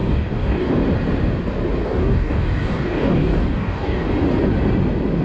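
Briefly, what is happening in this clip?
Freight cars of a mixed freight train rolling past: a loud, steady rumble and clatter of steel wheels on the rails.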